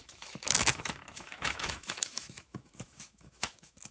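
Paper cutouts rustling and crinkling as they are handled: a run of irregular crackles and rustles, loudest about a second in.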